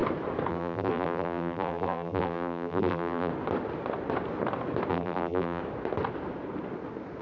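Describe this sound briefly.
Aerial fireworks shells bursting in quick succession.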